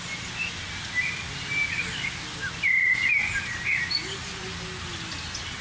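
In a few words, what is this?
bird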